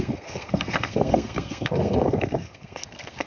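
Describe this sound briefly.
Strong wind buffeting the microphone in uneven, rumbling gusts, with scattered clicks and knocks.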